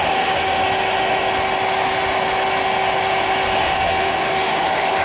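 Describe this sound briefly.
Hand-held hair dryer running steadily, air rushing out with a constant hum from its fan motor.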